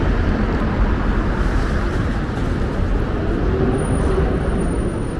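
Road traffic at a city junction: a steady low rumble of passing cars and engines, with a faint thin high tone for about a second and a half near the end.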